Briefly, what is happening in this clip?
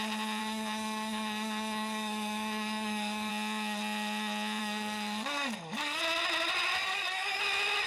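A Traxxas Jato RC truck's two-stroke nitro engine, heard close from a camera mounted on the truck.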